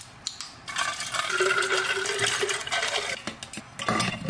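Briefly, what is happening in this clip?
Water running into a large insulated water bottle as it is filled, in two spells: a short one.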